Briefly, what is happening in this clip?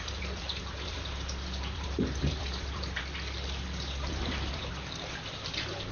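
Kitchen work.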